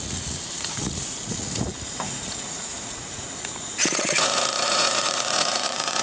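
Freshly cleaned .28 nitro RC buggy engine, bench-run out of its chassis. After a few light clicks of handling, it fires up suddenly about three and a half seconds in and keeps running steadily.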